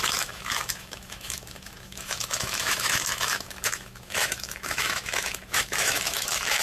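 Packaging crinkling and rustling in irregular fits as hands rummage through a subscription box, with a quieter lull about one and a half seconds in.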